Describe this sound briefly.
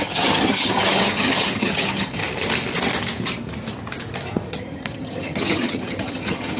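Clear plastic accessory bag crinkling and cables clicking as they are handled.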